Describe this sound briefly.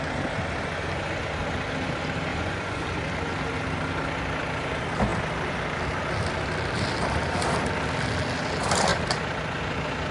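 Heavy-haul semi truck's diesel engine running steadily as it slowly tows a long bridge-girder load on a multi-axle trailer.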